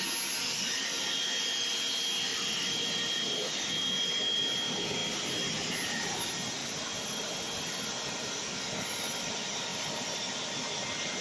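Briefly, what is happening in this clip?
Homemade model jet engine with a four-stage axial compressor and single-stage turbine running: a loud, steady rushing roar with a high whine on top.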